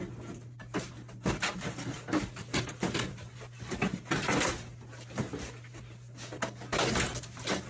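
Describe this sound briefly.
Irregular knocks and short metallic rattles as an air-conditioner evaporator coil with copper tubing is handled and shifted, over a steady low hum.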